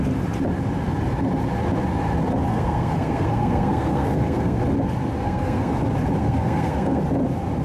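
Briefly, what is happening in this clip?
Tokyo Metro 05N-series (Hitachi A-train) electric train running, heard from inside the car: a steady rumble of wheels on rail.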